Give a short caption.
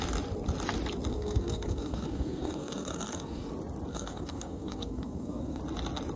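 Footsteps crunching irregularly on dry, frozen snow.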